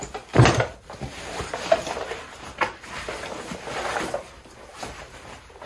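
Heavy camouflage rucksack being handled and hoisted onto a person's back: one loud thump about half a second in, then rustling of the pack's fabric and straps with a sharp click a little before three seconds, dying away near the end.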